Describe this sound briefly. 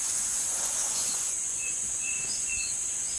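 Outdoor ambience in tropical pasture: a steady, high-pitched insect drone, with a few short, high bird chirps scattered through it.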